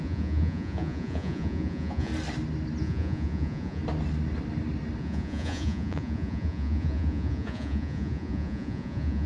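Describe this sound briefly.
Freight train of tank wagons rolling past: a steady low rumble.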